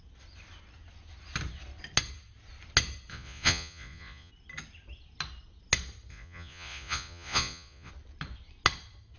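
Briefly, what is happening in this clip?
A hammer striking a metal tool held against the stuck gear on a MerCruiser Alpha One outdrive's input shaft, trying to knock the gear loose.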